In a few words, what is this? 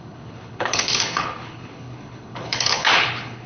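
ratchet wrench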